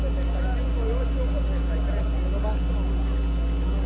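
A steady low hum runs under faint, indistinct voices of a congregation murmuring in the background.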